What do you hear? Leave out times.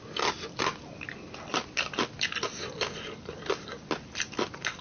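Close-up chewing and crunching of crispy fried pork.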